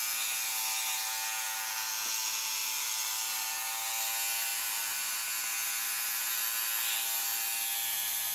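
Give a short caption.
1930s Schick electric razor running.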